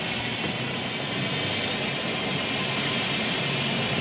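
Small truck driven flat out along an underground tunnel, giving a steady, even running noise with a faint low hum.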